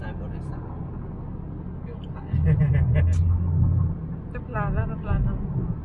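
Steady low road-and-engine rumble inside a car cruising at highway speed, with voices talking over it in the second half.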